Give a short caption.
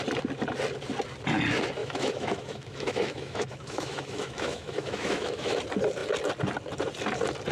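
Irregular bursts of rustling, crinkling and knocking: handling noise as the catch is put into a container or bag.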